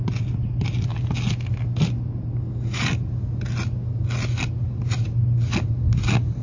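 Wire brush scraping excess lime mortar from freshly pointed brick joints in irregular short strokes, about one or two a second, over a faint steady low hum.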